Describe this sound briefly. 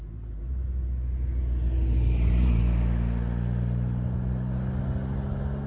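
Wind rumbling on the microphone of a moving road bike.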